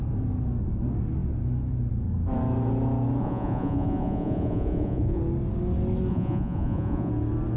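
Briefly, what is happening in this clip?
Porsche 928's V8 engine under hard driving on a circuit, the revs climbing and dropping again and again through gear changes and corners. It is heard partly from inside the cabin and partly from outside the car, in several abruptly cut shots.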